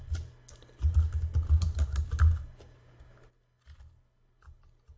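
Computer keyboard typing: a quick run of keystrokes, with dull low thuds under the clicks, for about three and a half seconds, then a few scattered keystrokes near the end.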